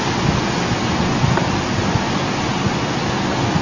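Steady outdoor background hiss with no distinct source, and a faint click about one and a half seconds in.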